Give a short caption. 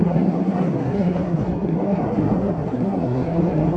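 Rapid-transit train running on an elevated line, heard from inside the car: a steady rumble of wheels on rail with a humming drone.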